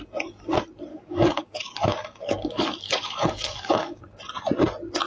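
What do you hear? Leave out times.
Frozen ice chunks coated in matcha powder being bitten and chewed.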